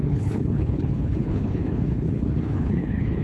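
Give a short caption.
Small motorboat's engine running steadily under way, a continuous low rumble.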